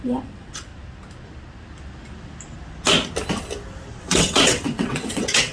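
Irregular sharp mechanical clicks and knocks from a single-needle industrial lockstitch sewing machine being worked by hand, starting about two and a half seconds in and coming in two clusters.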